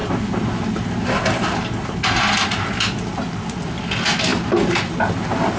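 Several short rustling and knocking sounds of someone rummaging in a low cabinet. The longest comes a little before halfway, with smaller ones scattered before and after.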